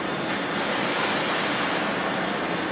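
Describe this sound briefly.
SEPTA Kawasaki light-rail trolley pulling out of an underground station and running off into the tunnel: a steady running noise of motors and steel wheels on rail.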